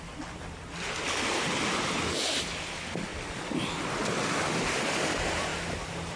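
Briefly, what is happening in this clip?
Small sea waves washing onto a sandy, rocky shore in repeated swells.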